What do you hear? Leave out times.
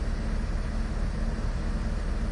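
Heavy diesel engine running at a steady drone.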